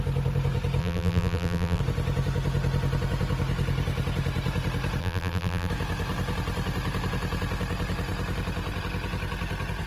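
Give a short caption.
Kawasaki Z650RS's 649 cc parallel-twin engine idling steadily through its stock exhaust, with no revving.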